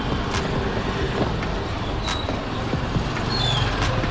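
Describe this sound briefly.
Motor scooter engine running steadily at low speed, a low hum under street noise, with a few sharp clicks.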